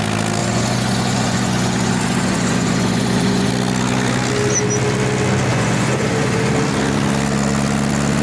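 Ursus tractor's diesel engine running steadily while driving on the road, heard from the driver's seat just behind the upright exhaust pipe, with a slight rise in pitch about halfway through.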